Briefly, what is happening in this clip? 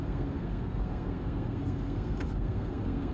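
Steady road and engine noise heard inside a car cruising along a two-lane road.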